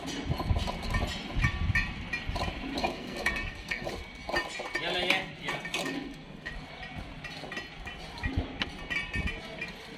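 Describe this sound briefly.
Dogs eating from stainless steel food bowls: irregular clinks and clanks of the metal bowls being nudged and knocked as they feed.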